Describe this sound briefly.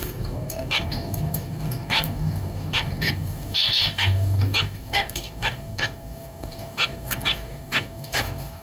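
Zebra finches calling: a busy run of short, nasal, bleat-like calls and chirps.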